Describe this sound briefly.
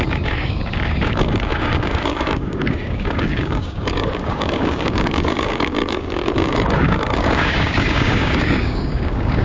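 Wind buffeting the microphone of a camera riding on a moving bicycle, a steady rumbling noise mixed with city street traffic.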